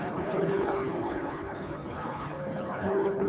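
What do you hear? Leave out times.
Ring of ten full-circle church bells, a heavy 31 cwt ring in C sharp cast by Thomas Janaway and John Warner & Sons, rung in rounds. It is heard from the ringing chamber below, with each bell's strike overlapping the hum of the last.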